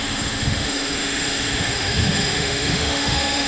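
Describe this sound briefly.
Align T-Rex 500X electric RC helicopter flying fast passes: a steady motor and rotor whine whose tone sweeps up and down several times as it goes by.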